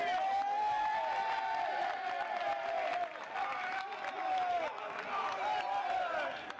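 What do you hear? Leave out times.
Many men's voices calling and shouting over one another.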